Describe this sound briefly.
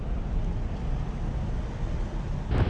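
Wind rushing over a camera microphone mounted low beside a moving pickup truck's rear wheel, mixed with tyre noise on asphalt.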